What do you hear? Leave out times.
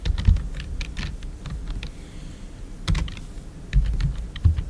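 Typing on a computer keyboard: irregular runs of keystrokes in two bursts with a pause between.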